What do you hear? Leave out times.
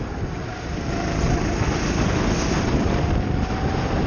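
Racing kart engine running hard under the driver's seat, with wind buffeting on the onboard microphone.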